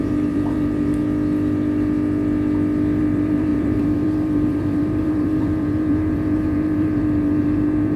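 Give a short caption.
Steady machine hum with a constant low tone.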